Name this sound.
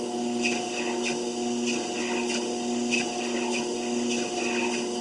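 treadmill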